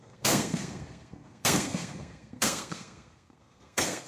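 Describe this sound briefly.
Mascoli, small traditional Neapolitan gunpowder mortars set in a row on the ground, going off one after another.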